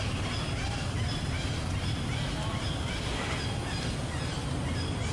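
Outdoor ambience: a steady low rumble with faint, short high chirps repeating about once or twice a second.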